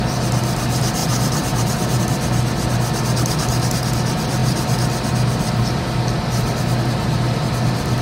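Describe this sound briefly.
Wax crayon scribbling back and forth on paper, a faint continuous scratchy rubbing, over a low steady hum.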